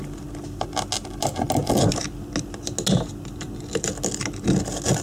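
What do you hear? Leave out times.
Screwdriver hacking and picking old copper winding wire off the ignition source coils of a Honda CB250N stator: irregular scraping, scratching and clicking of metal on metal, with a few louder sharp knocks. The coils are being stripped for rewinding because the 40-year-old wire is failing.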